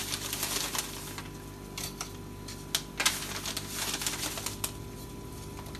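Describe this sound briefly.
Scattered light clicks and rustles of hands handling food and kitchenware: a plastic Ziploc bag of cornmeal and perforated air-fryer racks being handled. A steady low hum runs underneath.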